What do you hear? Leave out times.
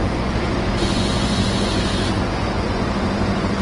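Diesel railcar running, a steady engine drone heard from aboard.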